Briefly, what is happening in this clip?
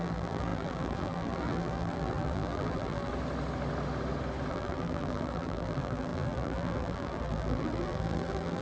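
Kubota SVL75-2 compact track loader's four-cylinder diesel engine running steadily under throttle as the machine moves about.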